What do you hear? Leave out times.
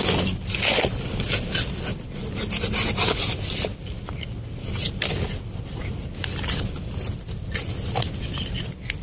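A knife scraping and crunching through dry soil as a bolete mushroom is dug out and cleaned, in short, irregular scrapes and rustles with quiet gaps between.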